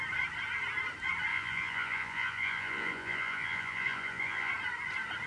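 A flock of geese honking far off, many calls overlapping in a continuous chatter.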